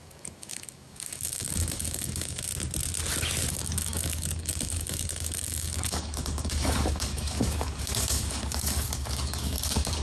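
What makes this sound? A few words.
campfire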